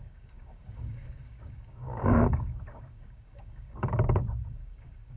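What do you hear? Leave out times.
Wind-driven chop rushing and splashing against a surfski's hull as it runs downwind, under a low rumble of strong wind on the microphone.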